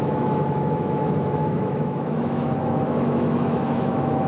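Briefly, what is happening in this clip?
Passenger ferry running underway.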